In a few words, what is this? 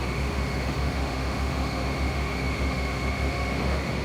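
backhoe engine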